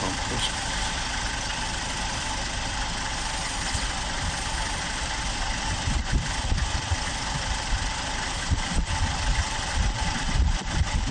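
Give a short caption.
A vehicle engine idling steadily, heard from on board.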